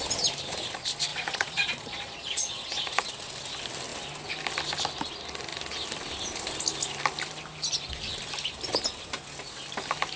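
Small finches, European goldfinches among them, splashing in a shallow water bath and fluttering their wings in many short spurts, with a few brief high chirps.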